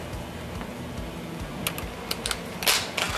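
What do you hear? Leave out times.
Cordless DeWalt impact driver running a hex bolt into the engine's cam chain guide. A few light clicks and a sharp knock come first, as the socket goes onto the bolt.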